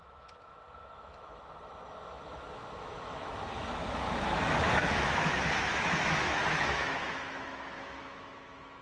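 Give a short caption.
Electric passenger train passing through the station at speed.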